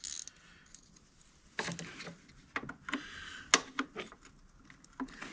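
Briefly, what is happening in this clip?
Irregular metallic clicks and clinks from a 5/16 wrench worked on a utility screwdriver, turning the stuck brass main jet out of a Yamaha generator's carburetor.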